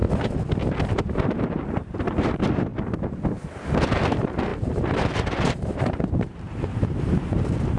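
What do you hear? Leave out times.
Wind buffeting the microphone in irregular gusts: a loud, rough rumble that swells and drops throughout.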